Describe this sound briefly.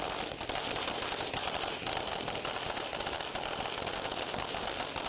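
Tiki ground fountain firework burning.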